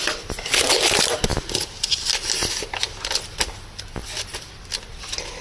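Pages of a guidebook being leafed through: paper rustling, with the busiest burst about half a second in, then a few lighter paper ticks and handling noises that thin out.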